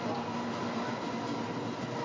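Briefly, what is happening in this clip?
A Vincent pulp fluidizer, driven by a 20-horsepower motor, running loud and steady with a rattling churn as it grinds fruit pulp.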